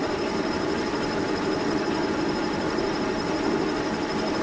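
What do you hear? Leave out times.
Brown & Sharpe No. 2 Plain horizontal milling machine running, its horizontal spindle turning a cutter into a hard cast crank lever: a steady mechanical whir with a thin high whine.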